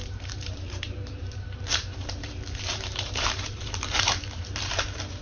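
Foil trading-card pack being torn open and crinkled by hand, in several short bursts of crinkling and tearing over a steady low hum.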